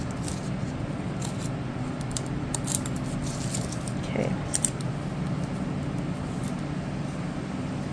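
Small scissors snipping thin nail transfer foil, a few short quiet snips in the first half, over a steady low hum.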